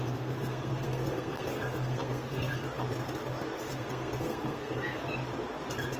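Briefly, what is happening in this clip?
A steady low hum with a hiss, faint high chirps now and then, and a few light ticks as a kitchen knife cuts through a tomato held in the hand.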